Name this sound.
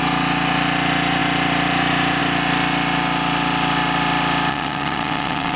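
drill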